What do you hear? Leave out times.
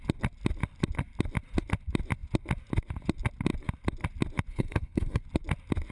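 Footsteps, scuffs and knocks of a freerunner climbing and running across rooftops, picked up by a body-mounted GoPro camera in its housing, over a low rumble.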